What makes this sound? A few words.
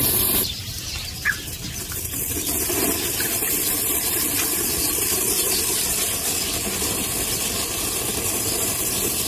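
firework fountain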